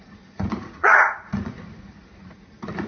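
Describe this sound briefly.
A small fluffy puppy barking.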